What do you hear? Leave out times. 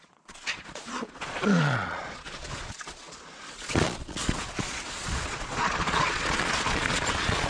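Skis and a towed pulk sled scraping and crunching over snow.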